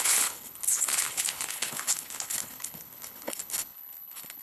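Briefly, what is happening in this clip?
Plastic snack-cake wrappers being crumpled and handled, crinkling in irregular bursts.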